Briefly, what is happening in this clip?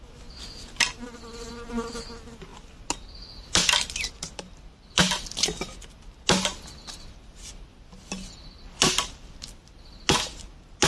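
Machete chopping into a length of bamboo.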